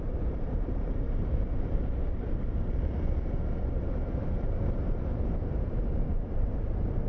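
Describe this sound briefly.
Hero Xpulse 200 motorcycle's single-cylinder engine running as the bike rides along a road, under heavy wind rumble on the microphone.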